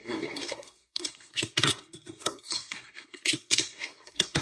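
Hands handling small objects and packaging on a tabletop: a string of irregular sharp taps and clicks, with short scratchy scrapes between them.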